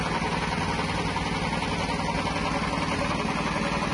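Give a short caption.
Small 5.5 hp petrol engine running steadily, belt-driving a horizontal pellet mill that presses fish-feed mash out through its die as pellets.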